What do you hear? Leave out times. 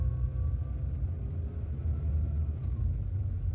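Steady low rumble of a bus's engine and road noise heard from inside, from the upper deck of a double-decker, with a faint whine that rises in pitch a few times.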